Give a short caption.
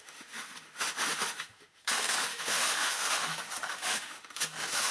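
Broken ice cubes clattering and clinking as they are tipped into the gap between a steel ice-cream canister and the wall of a plastic rice thermos. There are two long runs of clatter.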